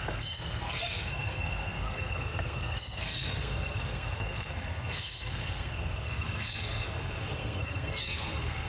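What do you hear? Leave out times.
Outdoor natural sound.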